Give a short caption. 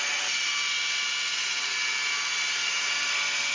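Electric chainsaw on a Logosol Farmer's M8 chainsaw sawmill, running steadily under load as it rips a board lengthwise from a squared timber.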